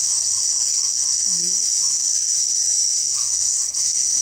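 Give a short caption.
A steady, high-pitched drone of insects calling.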